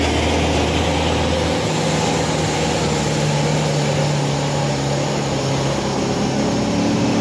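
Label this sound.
road traffic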